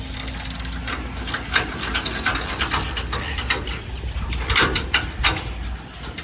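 Metal ratcheting from a hand tool or crank worked at a boat trailer's tongue: a run of quick, irregular clicks, with one sharp, louder click about five seconds in.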